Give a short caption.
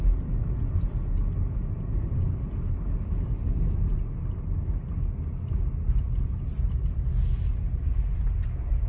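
Steady low road rumble of a car being driven, heard from inside the cabin.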